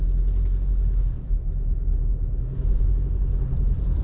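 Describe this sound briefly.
A car driving along a road: steady low engine and road rumble.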